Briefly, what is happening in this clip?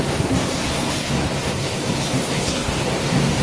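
Heavy rain falling steadily on concrete and splashing into a plastic bucket brimming with water, an even hiss with no breaks.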